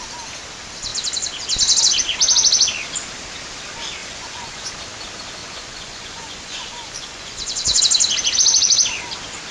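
A songbird singing two quick, trilled phrases, one about half a second in and another near the end, over a faint steady hiss of falling water.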